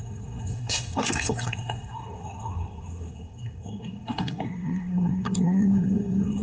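Frogs dropped into a plastic tub with a little water, scrambling and plopping about: a few sharp taps and small wet splashes, the loudest a little over half a second in.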